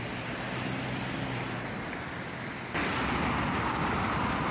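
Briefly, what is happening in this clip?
City street ambience of road traffic: a steady wash of passing-car noise.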